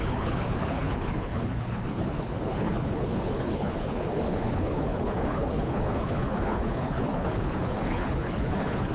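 Steady wind rushing over the microphone of a moving motorcycle, with engine and road noise underneath.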